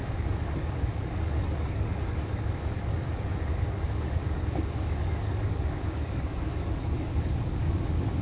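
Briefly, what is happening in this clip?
Engine and road noise inside a slowly moving truck's cab, a steady low rumble.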